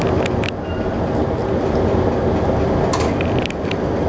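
Running noise inside a Toei 5500 series electric train car: a steady rumble of wheels on rail, with a few sharp clicks about half a second in and again about three seconds in.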